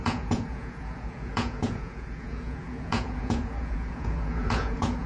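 Keys of a typewriter-style mechanical keyboard being pressed to step through its backlighting modes: four pairs of sharp clicks, about one pair every second and a half.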